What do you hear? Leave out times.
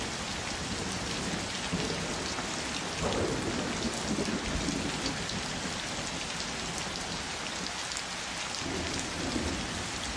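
Steady rain falling.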